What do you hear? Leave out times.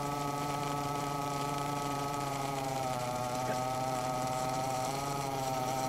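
Viair 85P 12-volt portable tire compressor running steadily with a buzzing hum while inflating a flat truck tire.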